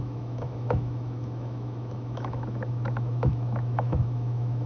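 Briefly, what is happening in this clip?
Scattered, irregular clicks of a computer mouse and keyboard as the software is operated, over a steady low hum.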